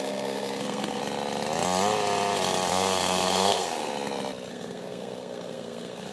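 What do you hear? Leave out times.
Chinese-made gas chainsaw running throughout, revving up in repeated swells while it cuts through a tree limb.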